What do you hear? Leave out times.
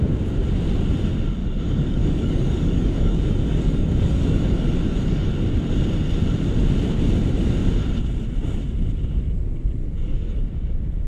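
Wind from a paraglider's flight buffeting the action camera's microphone.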